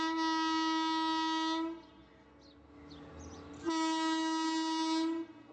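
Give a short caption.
Indian Railways WAP-4 electric locomotive sounding its horn in five long blasts as it approaches and runs through the station at speed. The rumble of the train swells as it arrives.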